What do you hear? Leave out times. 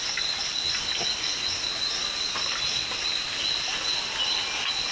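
Tropical forest insect chorus: a steady high-pitched whine with pulsing trills above it. Scattered short clicks and scuffs come through it.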